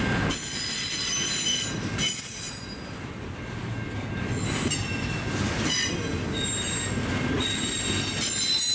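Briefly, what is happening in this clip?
Double-stack intermodal freight cars of a CSX train rolling past at a level crossing, wheels squealing on and off in high, shifting tones over the steady rumble of the cars.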